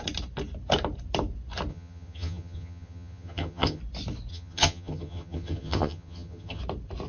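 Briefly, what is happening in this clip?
Screwdriver loosening a mounting screw on a metal thermostat base plate: irregular small clicks and scrapes from the tip in the screw head and the screw turning.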